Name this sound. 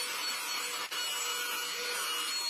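handheld cleaner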